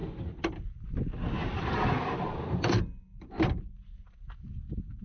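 Alu-Cab metal sliding drawers being pushed shut. A light knock is followed by a rumble as a drawer rolls along its runners, then two sharp clunks less than a second apart as the drawers close.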